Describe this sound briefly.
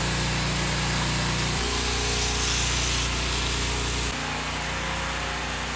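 Pressure washer running: a steady engine hum under the hiss of the wand's spray on siding and window glass.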